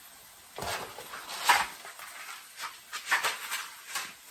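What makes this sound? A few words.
kitchen handling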